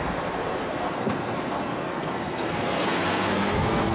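Car driving off in street noise, a steady rumble and hiss with wind on the microphone, growing louder near the end as the car moves past. A single sharp click a little over a second in.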